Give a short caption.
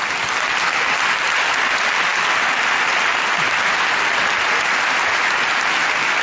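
Audience applauding.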